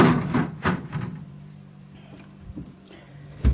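Plastic bags of bait being handled at an open refrigerator: a loud crinkling rustle at the start, a sharp click about half a second in, and a short low thump near the end.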